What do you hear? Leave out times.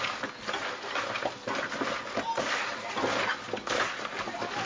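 Potato chunks being tossed and mixed by a plastic-gloved hand in a plastic bowl: a steady run of soft, irregular rustling and patting strokes.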